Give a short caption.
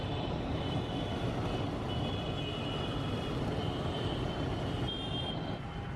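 Handheld blowtorch burning LPG straight from a gas cylinder, its flame running steadily as it is played over the omelette, with butter sizzling on the hot griddle.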